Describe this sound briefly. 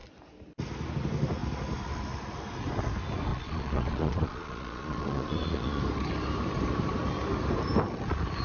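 Steady road noise from riding a motor scooter in traffic, with a heavy low wind rumble.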